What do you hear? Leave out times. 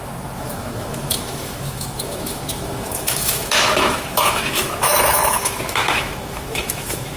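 Crinkling and rustling of a foil-backed resealable pouch of loose-leaf tea being handled and opened, in irregular bursts with sharp clicks.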